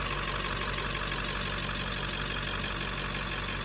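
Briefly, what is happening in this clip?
International 3800 school bus diesel engine idling steadily with a light diesel clatter, heard from the open engine bay.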